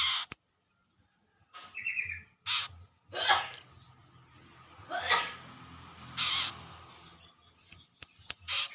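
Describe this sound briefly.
Male brown-throated sunbird giving short, harsh rasping calls, about seven of them, in aggressive reaction to a finger prodding it. A few sharp clicks come before the first call.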